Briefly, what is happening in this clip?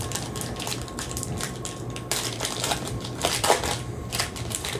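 Foil trading card pack wrapper crinkling and tearing open by hand.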